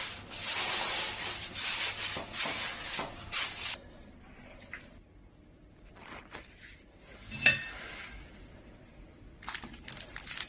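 Aluminium foil crinkling and rustling as it is pressed over a baking tray, for about four seconds. Then quieter, with a few faint rustles and one sharp click a little past the middle.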